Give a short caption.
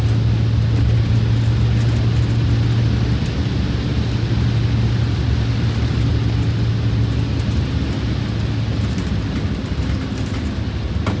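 Detroit Diesel 8V92TA two-stroke turbocharged V8 pulling a Wanderlodge RV bus on the road, heard from the cab over road noise, freshly rebuilt on one bank with four new pistons and liners.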